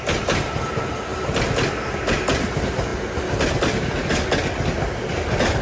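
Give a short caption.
Electric passenger train, a Hyundai Intercity+ trainset, running past close by.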